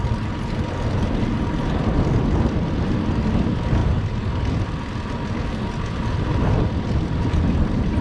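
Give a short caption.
Wind rumbling on the microphone of a moving bicycle's camera, with road noise beneath it and a few faint clicks.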